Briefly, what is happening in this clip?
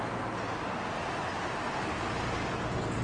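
Road traffic passing below.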